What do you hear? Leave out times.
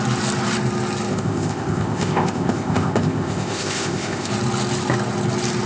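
Food sizzling on a hot griddle, the hiss swelling and easing in waves, with a few sharp clicks of utensils and a steady low hum underneath.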